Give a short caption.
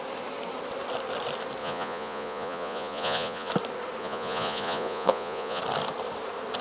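Honeybees of a strong colony buzzing steadily around the opened nucleus hive. A few light clicks as the hive tool works the comb-covered wooden partition.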